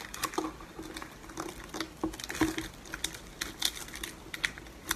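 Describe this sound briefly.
Clear plastic contact paper crinkling as it is handled and pressed into a metal mason jar lid, with scattered soft clicks and taps.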